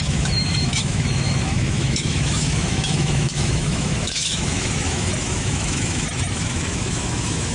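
A metal spatula scraping and clinking against a wok as cooked food is pushed out of it, a few short scrapes and clinks mostly in the first half, over a steady low rumble.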